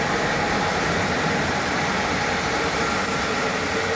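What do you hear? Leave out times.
Electric-hauled passenger train of double-deck coaches passing at a station: a steady rumble of wheels on track with a constant hum.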